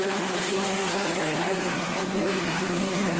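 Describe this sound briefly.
A pack of four-cylinder dirt-track race cars running together. Many engines drone at once, their pitches overlapping and drifting slightly up and down, in a steady, unbroken wall of sound.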